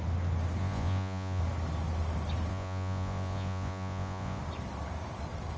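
Steady low outdoor background hum, with a few faint, short bird chirps scattered through it.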